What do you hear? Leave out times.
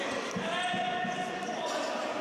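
Futsal play in a sports hall: the ball thudding as it is kicked and bounces on the wooden court, among shouts from players and spectators.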